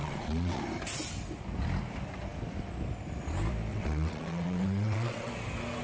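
Off-road jeep's engine revving in short bursts, its pitch rising and falling as it is worked up a steep dirt slope under load. There is a brief hiss about a second in.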